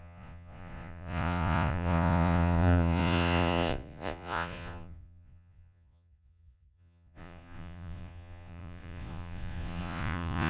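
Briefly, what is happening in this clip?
A vehicle engine running close by.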